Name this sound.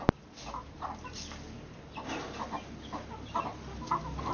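rooster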